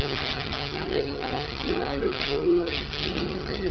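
Muffled talk-show speech playing from a television's speaker, with dull low voice sounds and pauses.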